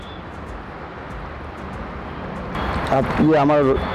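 Steady outdoor background noise, an even rush with no distinct events. A man begins speaking about three seconds in.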